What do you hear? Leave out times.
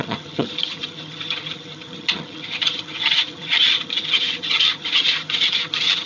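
Scissors snipping through pattern paper in a steady run of small cuts, with the paper rustling as it is moved.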